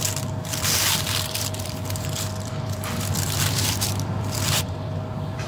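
Thin plastic bag crinkling and rustling as it is pulled open and spread flat, in irregular bursts that stop about four and a half seconds in. A steady low hum runs underneath.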